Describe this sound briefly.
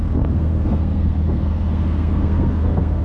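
A motorboat's engine running steadily under way, a constant low drone, with wind buffeting the microphone and the wake rushing and splashing alongside.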